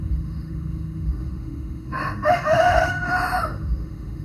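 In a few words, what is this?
rooster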